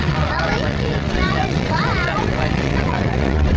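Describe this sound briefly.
A pack of racing go-kart engines running at speed on a dirt oval.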